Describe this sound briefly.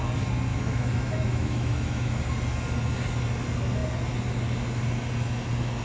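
Steady low hum of supermarket background noise, with faint voices in the background.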